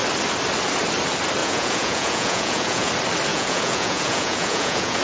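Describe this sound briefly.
Steady, loud rushing wind noise from the airflow over a camera mounted on the outside of a tow plane in flight, an even roar without any distinct engine note or change.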